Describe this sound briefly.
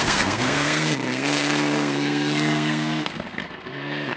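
Mitsubishi Lancer rally car's engine revving hard on a snowy stage, its pitch climbing and dropping again and again as it runs through the gears.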